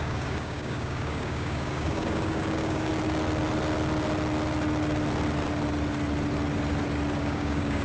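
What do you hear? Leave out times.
Just Aircraft Highlander light aircraft in flight, its engine and propeller droning steadily as heard inside the cockpit.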